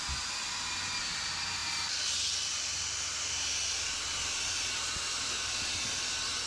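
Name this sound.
power tool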